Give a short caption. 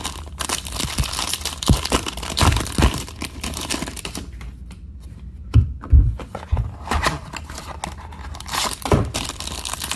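Foil trading-card packs being handled and torn open by hand: crinkling foil and tearing wrappers.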